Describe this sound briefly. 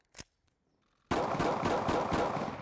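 A Glock Gen4 9mm pistol fires two rapid strings of shots.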